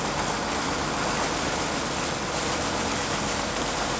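Boat engine running steadily, with a low hum under a constant wash of wind and water noise.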